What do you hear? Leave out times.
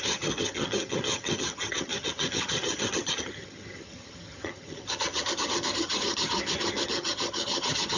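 Pen scratching on paper in rapid back-and-forth strokes, shading in a dense patch of hatching. The strokes come in several long runs broken by short pauses.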